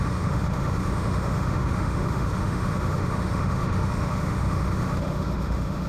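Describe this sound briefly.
Boat engine running steadily at low speed.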